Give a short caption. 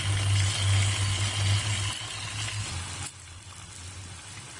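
Water running and splashing as aloe vera leaves are washed by hand, over a steady low machine hum.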